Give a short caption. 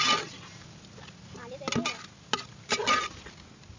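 A metal ladle stirs thick, bubbling fruit payasam in a metal pot, scraping and clinking against the pot's sides and bottom again and again.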